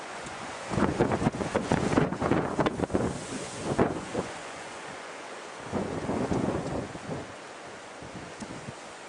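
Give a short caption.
Storm wind gusting through trees and bushes.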